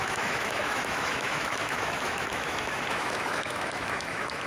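A large audience applauding at the close of a lecture. The clapping is dense and steady and begins to thin out near the end.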